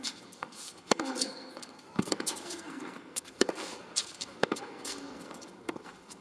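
Tennis rally: a racket striking the ball, with the ball bouncing on the hard court, at roughly one sharp crack a second. Crowd cheering swells near the end as the point is won.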